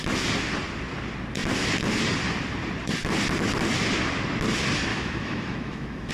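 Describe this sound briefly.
Fireworks going off in quick succession: repeated sharp bangs of bursting aerial shells with crackle between them.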